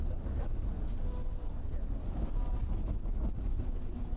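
Running noise of a Rokko Liner rubber-tyred automated guideway train heard from inside the car: a loud, steady low rumble, with a faint whine rising in near the end.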